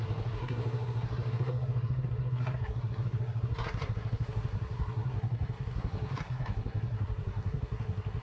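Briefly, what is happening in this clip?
Engine of a Polaris RZR side-by-side off-road vehicle running at a steady pace, a low even drone heard from on board, with a few sharp knocks along the way.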